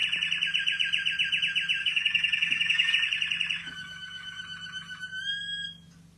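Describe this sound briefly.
Pet canary singing a long, very fast rolling trill that steps between a few pitches.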